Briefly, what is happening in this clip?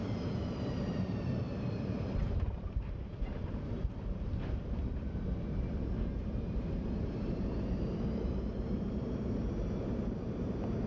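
Boeing 737-200's Pratt & Whitney JT8D low-bypass turbofan heard from the cabin, running steadily at approach thrust with a whine.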